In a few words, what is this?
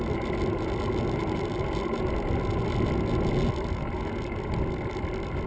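wind noise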